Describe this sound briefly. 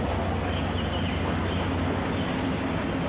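Steady outdoor background noise.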